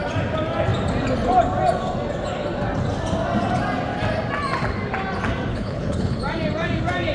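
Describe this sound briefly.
A basketball bouncing on a gym floor during live play, mixed with players' shouts and voices, all ringing in a large echoing gym.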